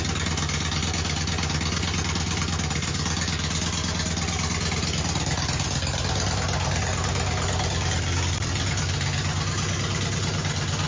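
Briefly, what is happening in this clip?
Yamaha Bolt's air-cooled V-twin engine idling steadily, with an even low pulsing throb.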